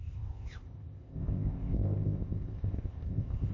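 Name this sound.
wind and water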